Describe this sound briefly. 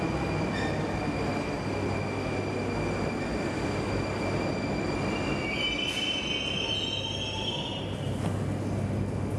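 Rusich 81-740/741 metro train arriving at the platform: steady rolling noise and an electric traction whine that falls in pitch as the train slows.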